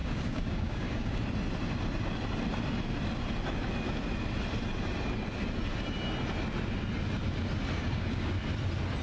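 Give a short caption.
Double-stack container train on well cars rolling past close by at speed: a steady, loud rumble of steel wheels on the rails with clickety-clack from the rail joints.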